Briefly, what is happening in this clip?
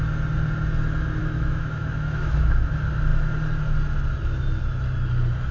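Can-Am Commander side-by-side engine running steadily as the machine drives along a dirt trail, heard from the driver's seat.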